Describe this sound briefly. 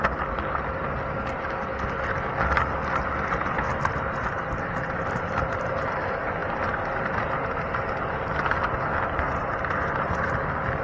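Large O scale model train running on its track, heard from on board a car: a steady running noise with a steady whine, broken by frequent short sharp clicks.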